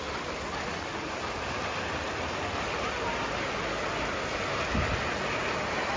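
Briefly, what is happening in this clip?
Heavy tropical rain falling steadily on a flooded street, a dense even hiss.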